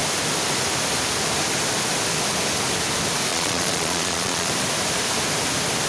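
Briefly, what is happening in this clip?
Water overflowing a reservoir dam and pouring down the spillway, a steady even rush.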